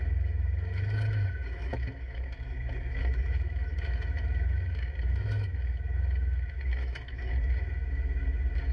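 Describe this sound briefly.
Polaris RZR 1000 side-by-side's 999 cc parallel-twin engine and drivetrain heard from inside the open cab while crawling slowly over rocks.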